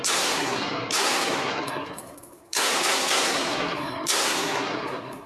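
Semi-automatic Bren Mark I light machine gun firing .303 rounds one at a time: five shots a second to a second and a half apart, each with a heavy ka-chunk and a long echo that rings on through the indoor range.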